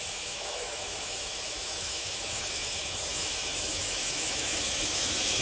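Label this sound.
freight train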